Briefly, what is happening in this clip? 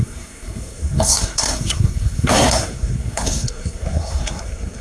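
Metal spoon clinking and scraping against a ceramic rice bowl: a few scattered sharp clinks.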